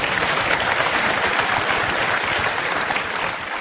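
Audience applauding: dense, steady clapping that eases slightly near the end.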